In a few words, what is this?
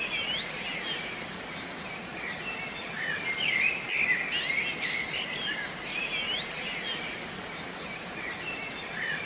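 bird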